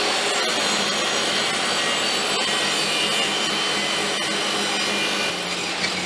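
Table saw ripping an oak board: the blade and motor run loud and steady as the wood is fed through by hand, and the motor's hum drops slightly under load about five and a half seconds in.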